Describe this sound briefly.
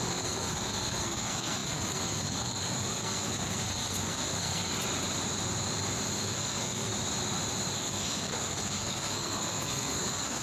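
Steady chorus of singing insects, a continuous high-pitched trill held at two pitches.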